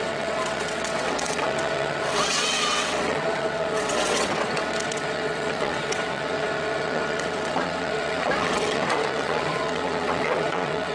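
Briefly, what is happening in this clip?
Komatsu wheeled forestry harvester running steadily, engine and hydraulics humming, while its harvester head handles a tree.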